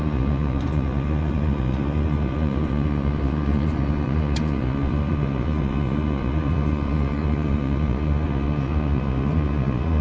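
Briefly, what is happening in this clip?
Airliner jet engines and airflow heard from inside the cabin: a steady, unbroken rumble with a few faint steady tones running through it.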